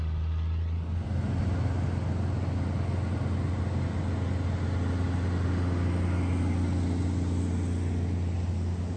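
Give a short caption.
Diesel engine of a Cat Challenger MT865 track tractor pulling a J&M grain cart, running steadily and changing speed a few times.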